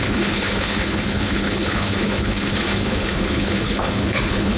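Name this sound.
frying onions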